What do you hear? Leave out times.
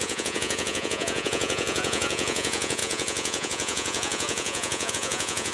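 Engine of an irrigation water pump running steadily.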